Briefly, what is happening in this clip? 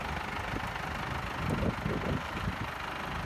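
Tractor engine idling steadily, with a few brief louder bumps now and then.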